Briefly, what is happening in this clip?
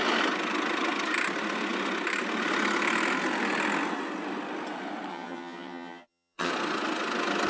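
Small motor of a homemade toy tractor running steadily.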